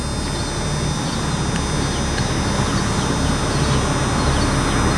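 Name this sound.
traffic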